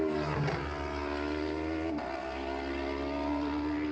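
A racing superbike's engine running at high revs as the bike approaches, unseen, along the road. It gives a steady high-pitched note with brief dips in pitch about half a second and two seconds in.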